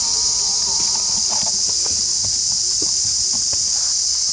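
Steady high-pitched drone of an insect chorus, with faint taps and scuffles from baby monkeys wrestling on stone.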